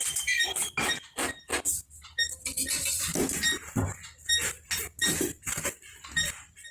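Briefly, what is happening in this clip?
Writing strokes on a sheet of paper lying on a tabletop: irregular scratching and tapping.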